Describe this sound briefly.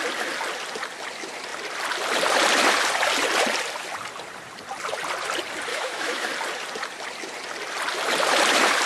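Ocean waves breaking and washing up the shore.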